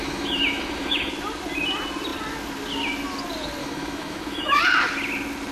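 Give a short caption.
Small birds chirping repeatedly in short, quick calls over a steady low hum.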